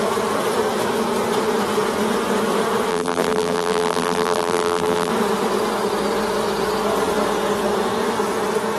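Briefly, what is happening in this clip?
Steady hum of a honeybee colony, many bees buzzing together on the comb.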